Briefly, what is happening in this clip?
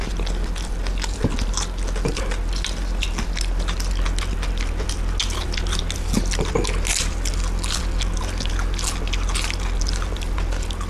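Two people chewing and crunching papri chaat (crisp fried papri wafers topped with sev), close to a table microphone: scattered crisp crunches and bites over a steady low hum.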